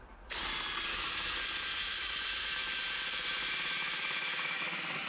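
Cordless drill running steadily at full speed, its motor whining over the noise of the bit cutting the bus's roof panel. It starts and stops abruptly and is widening the cable hole.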